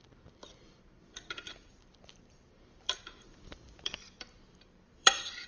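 Metal fork clinking and scraping against a ceramic soup bowl in scattered light taps, with a sharper clink about four and a half seconds in.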